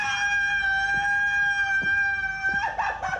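A man's long, high-pitched scream, held nearly level for about three seconds, then breaking up and dropping in pitch at the end.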